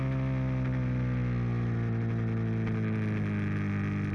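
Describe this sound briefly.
Ducati 1098S's V-twin engine under hard track riding.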